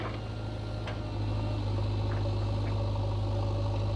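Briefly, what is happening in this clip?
Diesel engine of a tractor or backhoe loader idling steadily.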